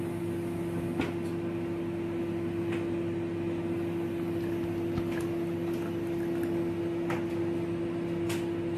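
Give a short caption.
Thick peanut smoothie being poured from a bowl into drinking glasses, with a few light clicks, over a steady low hum.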